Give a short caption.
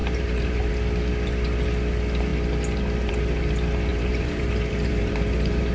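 Steady trickling and bubbling of aquarium water from the tank's airline aeration, over a constant low pump hum, with scattered small pops.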